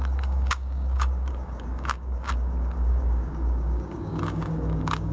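Plastic Rubik's Cube layers being twisted through an algorithm: a series of short, sharp clicks, several a second at times, over a loud steady low rumble.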